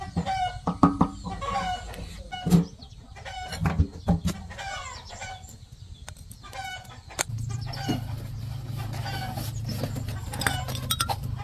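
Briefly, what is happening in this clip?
Chickens clucking repeatedly in short calls.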